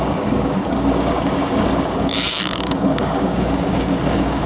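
Baitcasting fishing reel ratcheting briefly about halfway through, line paying out, followed by a single sharp click. A boat motor drones steadily underneath while trolling.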